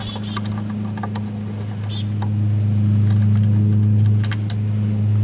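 Short, high, falling bird chirps in small groups every second or two over a steady low hum. A few light clicks come from a screwdriver backing out the Phillips screw that holds the speedometer cable at the front wheel hub.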